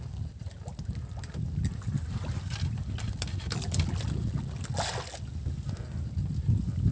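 Wind buffeting the microphone over the low rumble of a small fishing boat on open water, with scattered small knocks and a short rushing splash-like noise about four and a half seconds in.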